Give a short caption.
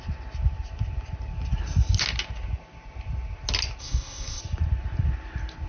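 Colored pencil shading on cardstock, heard as a run of soft, irregular low rubbing strokes.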